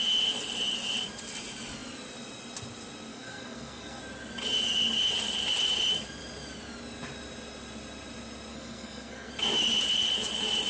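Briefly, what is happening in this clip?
Haas CNC lathe single-point cutting 2-inch pipe threads on a steel part.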